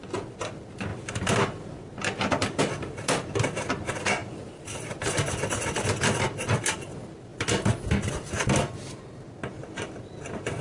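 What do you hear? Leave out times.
Steel screwdriver tip scraping and tapping against the stainless-steel cover of an electric boiler's heating-element housing while the cover is worked loose: irregular metallic clicks, taps and short scrapes.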